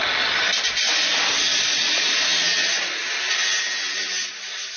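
Nylon rope being drawn through the eyelets of a plastic stretcher tarpaulin as it is laced, giving a long rubbing rasp that starts with a click about half a second in and fades away near the end.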